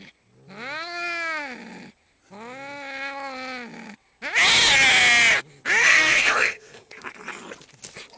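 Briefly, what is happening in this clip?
Domestic cats fighting.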